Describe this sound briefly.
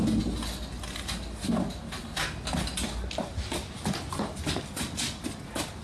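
A child's running footsteps in slide sandals on foam mats and concrete.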